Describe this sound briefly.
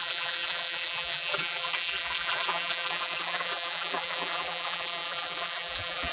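Water from a garden hose splashing onto dense leafy plants: a steady hiss with a few light taps.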